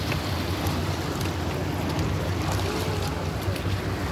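Steady wind and sea noise with a low rumble and a few faint ticks.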